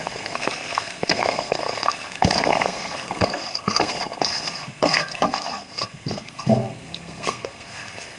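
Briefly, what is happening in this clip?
A wooden pestle knocking irregularly in a large mortar as it pounds shredded green papaya into chili paste for papaya salad.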